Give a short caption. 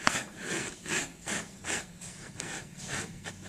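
Cardboard doll box with a clear plastic window being handled and opened: a run of short, faint scraping and rustling sounds.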